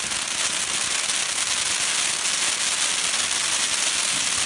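Ground fountain firework spraying sparks: a loud, steady hiss with dense crackling.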